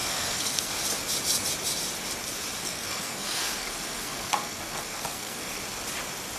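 A disposable-gloved hand rubbing and rustling against a toe while working in foot cream, in short scuffs about one to two seconds in and again a little later, over a steady hiss.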